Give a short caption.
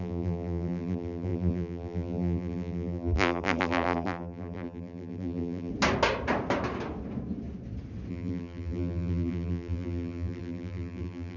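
Thunder rumbling low and continuously.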